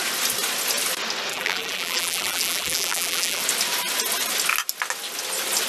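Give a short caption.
A steady hiss with a few sharp light clicks and taps scattered through it, from small wooden parts being handled.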